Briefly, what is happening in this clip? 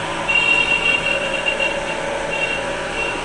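Horn tooting.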